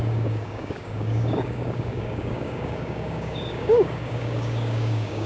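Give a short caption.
Diesel Ram 2500 pickup's engine running steadily under load as it tows a stalled, flooded SUV out on a strap, with muddy water washing around the wheels and wind on the microphone.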